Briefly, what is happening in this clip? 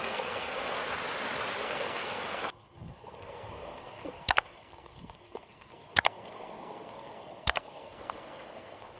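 Hybrid magur catfish thrashing at the pond surface as feed pellets pour in.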